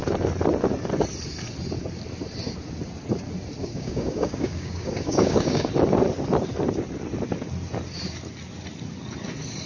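Wind buffeting the microphone in gusts, a rumbling rush that swells strongest in the first second or so and again around five to seven seconds in.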